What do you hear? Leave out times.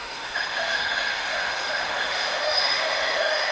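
Train passing on the far bank, its steel wheels squealing in several steady high tones.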